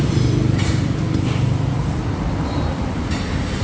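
A steady low mechanical drone, with a couple of faint clicks from hand tools on the scooter's exhaust.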